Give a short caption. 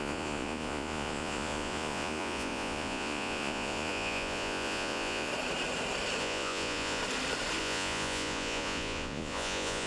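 An electric multiple unit rolls past with a few steady tones over its rail noise.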